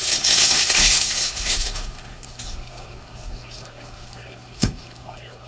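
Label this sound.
card pack wrapper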